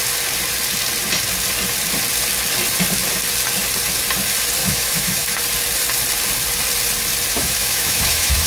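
Steak searing in butter in an electric skillet: a steady sizzle with faint crackles, and a few light knocks near the end.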